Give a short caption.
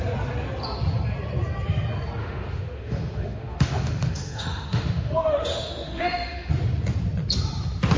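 Volleyballs being hit and bouncing on a hardwood gym floor, with sharp hits scattered throughout and echoing in a large hall, over players' voices calling out.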